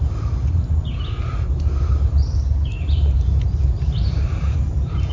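A bird calling over and over, a short call roughly once a second, over a steady low rumble.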